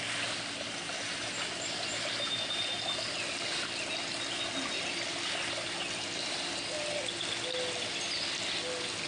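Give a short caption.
Steady trickling of running water, with birds chirping over it.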